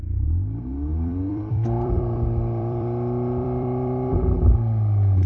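VW Golf 8 R's 2.0-litre turbocharged four-cylinder, through an Akrapovic exhaust with the flap closed in comfort mode, revved from idle and held steady at the test speed of about 3750 rpm for a stationary noise measurement, then let fall back toward idle near the end. At 50 cm it reads about 87 to 90 dB, above the 84 dB entered in the car's papers.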